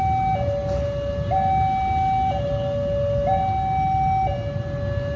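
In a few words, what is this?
level crossing alarm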